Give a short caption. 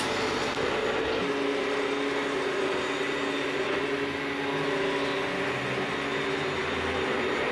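ES300 robot vacuum cleaner running across a tiled floor: a steady motor hum, with a few light clicks along the way.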